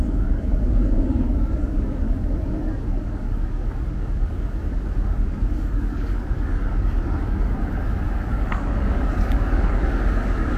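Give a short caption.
Steady road traffic rumble.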